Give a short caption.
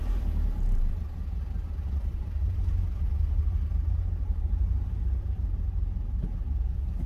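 Truck engine idling, heard from inside the cab as a steady low rumble, with a few clicks and knocks of handling in the cab.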